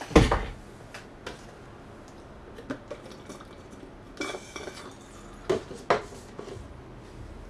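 A few faint, scattered clicks and light knocks of small hard objects being handled, the loudest about half a second in and two sharper ones near the end, with a brief soft rustle in between.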